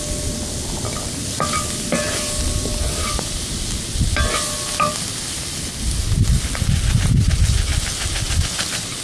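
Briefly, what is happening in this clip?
Pomegranate seeds and onions sizzling in a wok over a campfire, while a wooden spoon stirs and knocks against the metal pan, which rings briefly with each knock.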